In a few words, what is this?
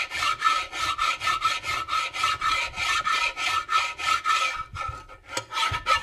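file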